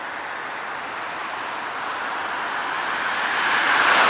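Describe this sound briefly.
Boeing 747-8F's four GEnx-2B turbofan engines running as the jumbo jet taxis slowly.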